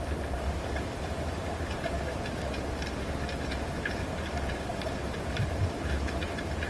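Underwater ambience picked up by a camera in a waterproof housing: a steady low rumble with faint, irregular clicks and crackles scattered through it.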